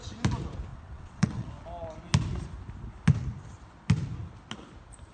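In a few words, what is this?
basketball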